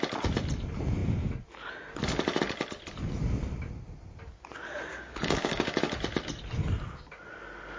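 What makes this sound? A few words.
model engine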